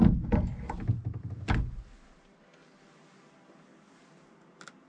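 A quick run of knocks and thumps over about two seconds, then a single sharp click near the end.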